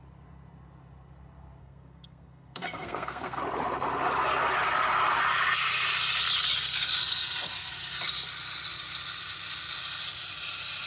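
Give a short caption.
Breville espresso machine's steam wand frothing milk in a stainless jug.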